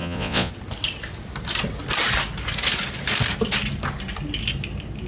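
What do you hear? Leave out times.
Privacy window film being fitted to a window pane by hand: irregular short scrapes, crinkles and clicks as the film and a fitting tool are worked along the glass edge.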